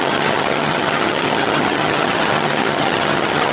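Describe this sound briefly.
River rapids rushing over boulders.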